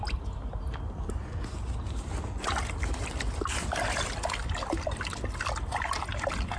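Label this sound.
water bucket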